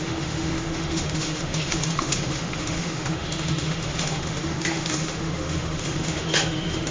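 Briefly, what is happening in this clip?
Egg sizzling as it fries in oil on an iron tawa.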